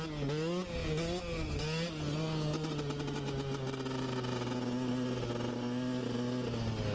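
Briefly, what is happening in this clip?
KTM 125 SX single-cylinder two-stroke engine revving up and down as the dirt bike is ridden, the pitch rising and falling with the throttle.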